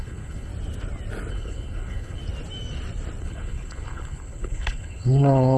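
Outdoor ambience with a low rumble and faint bird chirps. Then, in the last half-second, a man's drawn-out wordless voice, falling in pitch at its end, is the loudest sound.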